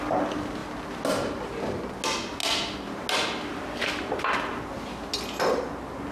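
Irregular sharp clicks and knocks, about ten of them, from a container of transmission fluid being handled and opened.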